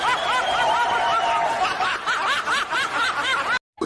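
High-pitched snickering laughter: a rapid string of short rising-and-falling 'hee' sounds, about five a second, with a long held high note over it in the first second and a half. It cuts off abruptly just before the end.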